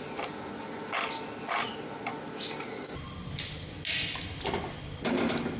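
Chunks of barramundi dropped into a wok of boiling broth and pushed about with a spatula: a few soft plops and knocks against the pan, the loudest about five seconds in.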